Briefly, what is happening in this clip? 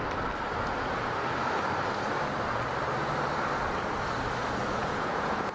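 Strong, gusty storm wind blowing outdoors and buffeting the microphone.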